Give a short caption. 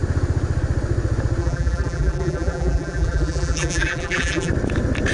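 Small motorbike engine idling with a steady, even beat.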